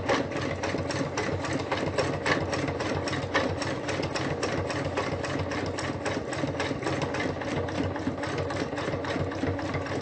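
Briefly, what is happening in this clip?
Sewing machine running at a steady speed during free-motion stitching, the needle going up and down in a fast, even clatter.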